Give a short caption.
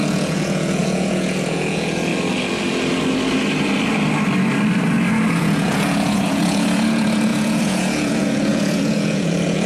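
Several go-kart engines running at race speed together, their notes rising and falling as the karts accelerate and lift around the track.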